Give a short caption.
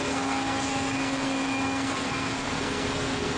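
Husqvarna DXR310 demolition robot's electric-hydraulic power pack running, a steady hum with one strong constant tone as the concrete crusher works.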